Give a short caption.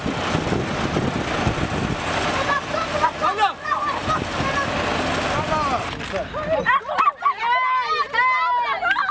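A heavy army truck runs close by, with rough wind-like noise on the microphone and scattered shouting voices.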